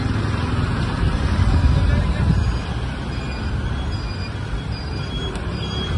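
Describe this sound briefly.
Road traffic going by.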